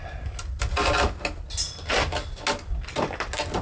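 A long timber beam being shifted by hand against brick and stone masonry: a series of irregular wooden knocks and scrapes, about half a dozen in a few seconds.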